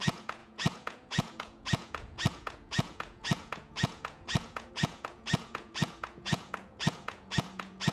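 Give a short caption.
Evolution Airsoft Reaper XS airsoft electric gun (V2 gearbox, E100 spring) firing on semi-automatic.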